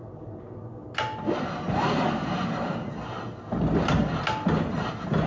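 The high-speed electric drive motor of a Club Car DS golf cart runs in fits and starts, with sharp clicks between the runs. Near the end it spins up with a whine rising in pitch. It runs intermittently because the battery negative cable is only loosely attached.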